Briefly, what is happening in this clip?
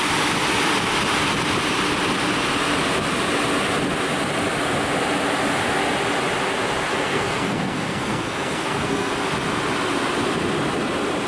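ChS7 two-section DC electric locomotive pulling a passenger train out of the station.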